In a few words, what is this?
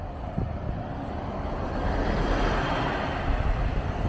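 bus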